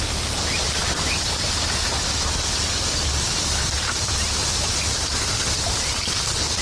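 Outdoor rural ambience: a steady high hiss over a low hum, with a few faint scattered ticks and short chirps.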